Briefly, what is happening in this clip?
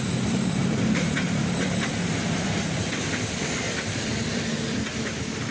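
Passenger train coaches rolling past on the rails.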